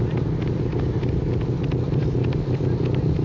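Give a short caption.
Motor vehicle engines running steadily in a low drone.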